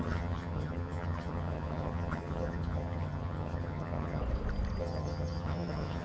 Utena, Lithuania, flooded river
after heavy rains during the last days our rivers are full of waters just like in springtime. 4 channels recording capturing the soundscape of the flooded river. 2 omnis and 2 hydrophones